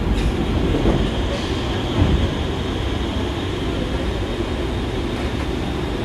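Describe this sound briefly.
Passenger doors of a Kawasaki–Nippon Sharyo C751B metro car sliding open at a station stop.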